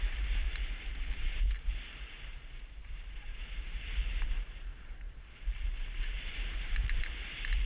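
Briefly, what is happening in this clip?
Wind buffeting a helmet-mounted camera on a downhill mountain-bike run, with a low rumble and the hiss of tyres on dirt and gravel that swells and fades several times as the speed changes. Occasional sharp clatters come from the bike over bumps and stones.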